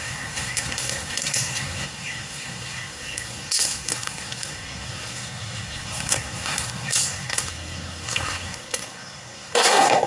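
Scattered sharp clicks and taps from handling live spiny lobsters and snipping them with scissors, with a louder clattering burst near the end as a lobster goes into a metal plate.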